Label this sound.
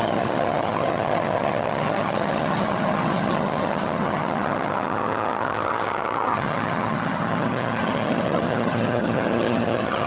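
truck exhaust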